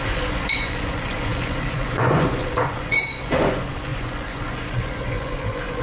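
Broccoli and meat stir-fry sizzling steadily in a pan after a splash of water is added. A few clinks of spoon and ceramic, and one louder knock about two seconds in as the bowl is set down on the counter.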